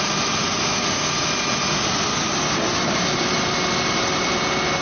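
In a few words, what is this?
tow truck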